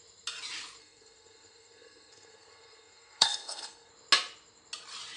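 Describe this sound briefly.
Spatula scraping and knocking against the inside of an aluminium wok, in about five short strokes, as a saucy stir-fry is scooped out onto a plate.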